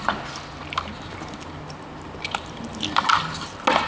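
A person biting into and chewing a brisket taco: faint, wet mouth sounds with scattered small clicks and one sharp click about three and a half seconds in.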